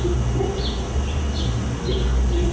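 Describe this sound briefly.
Birds calling.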